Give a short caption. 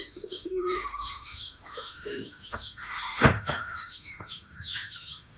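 Farmyard birds: a steady run of small, high chirps with lower wavering calls beneath them.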